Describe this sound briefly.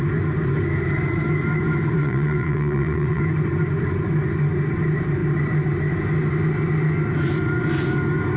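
Race car engine running hard and steady, heard from inside the roll-caged cockpit.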